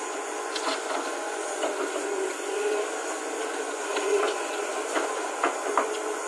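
Hyundai crawler excavator's diesel engine and hydraulics running under load as the bucket swings and dumps soil, with a wavering whine. Scattered knocks and clatters come as earth drops into the dump truck's steel bed.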